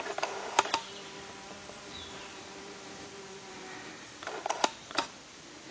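Footsteps and small knocks on bare, debris-strewn wooden floorboards: a couple of sharp clicks about a second in and a cluster of knocks near the end, over a faint steady hum.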